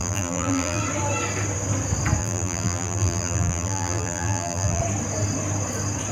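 Crickets trilling steadily and high-pitched over a low steady hum, with faint voices murmuring underneath.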